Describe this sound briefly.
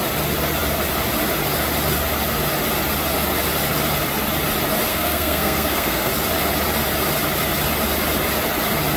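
Steady rushing background noise with an uneven low rumble beneath it. No call from the tiger is heard.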